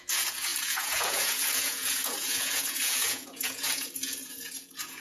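Thin plastic produce bag rustling and crinkling as Brussels sprouts are taken out of it, with a louder crinkle about two-thirds of the way through.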